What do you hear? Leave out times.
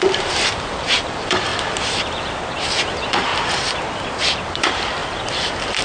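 Axe chopping into a log.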